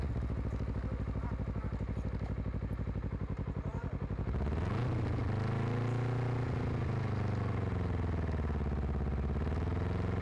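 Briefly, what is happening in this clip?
Kawasaki Ninja 250 FI's parallel-twin engine heard through a Yoshimura carbon-fibre exhaust, recorded right beside the muffler while riding. The exhaust note climbs and drops several times as the throttle is worked.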